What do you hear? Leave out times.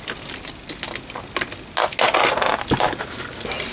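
Scattered light metal clicks and clinks as steel nuts and washers are unscrewed by hand from the studs and set down on a mat.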